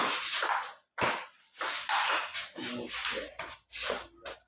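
Table tennis rally: the ball clicking sharply off the bats and bouncing on the table, about ten quick hits in a row with a short echo after each.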